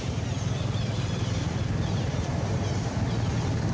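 A motor vehicle running on the road: a steady low engine rumble, with faint high chirps over it.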